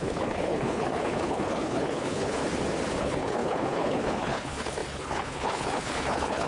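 Strong 25–30 knot wind buffeting the microphone, with choppy water rushing and splashing around the boat in a dense, steady roar that swells in a few gusts.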